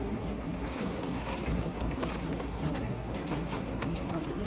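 Dog splashing and pawing at the water in a shallow plastic kiddie pool: a rapid, irregular run of small splashes and sloshes, over a steady low hum.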